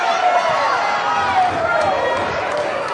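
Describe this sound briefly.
Basketball game sounds: a ball bouncing on a hardwood gym floor amid players' and spectators' voices.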